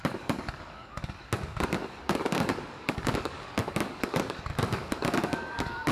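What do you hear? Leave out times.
Aerial fireworks shells bursting overhead.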